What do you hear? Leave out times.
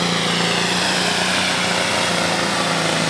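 Pro Stock pulling tractor's diesel engine at full throttle hauling the weight sled: a loud, steady drone with a high whine that falls slowly in pitch.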